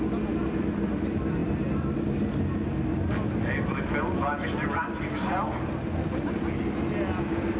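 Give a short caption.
Ural 750 cc sidecar motorcycle's air-cooled flat-twin engine running at a steady speed.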